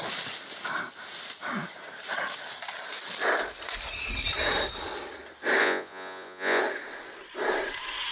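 A man breathing hard, with a heavy breath about once a second, mixed with a couple of sharp metallic clicks and a low rumble that comes in about halfway through.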